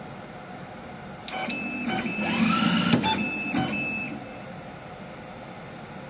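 HC-4606 cable stripping machine running a stripping cycle on a fibre cable: several sharp clicks, a motor whine rising in pitch and a hiss, lasting about three seconds, then only a steady low hum.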